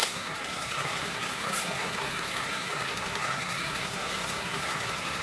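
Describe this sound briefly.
Farm tractor's diesel engine idling steadily.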